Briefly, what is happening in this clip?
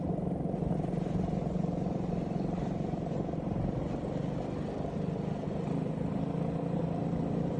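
Motorcycle engine running steadily while the bike is ridden along.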